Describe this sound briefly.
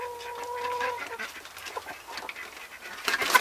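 Domestic hens in a coop calling and clucking.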